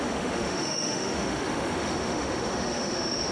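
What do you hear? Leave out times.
Madrid Metro series 2000 train entering an underground station and slowing: a loud, steady rumble of wheels on rail.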